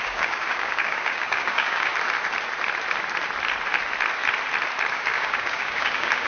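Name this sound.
applause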